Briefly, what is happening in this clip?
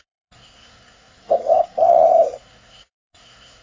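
Spotted dove (tekukur) cooing: a lure-call recording of repeated short phrases of a few low coos.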